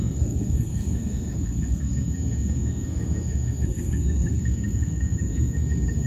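Night insects calling: a steady high-pitched trill together with a faint chirp that repeats several times a second, over a steady low noise with no distinct thunder clap.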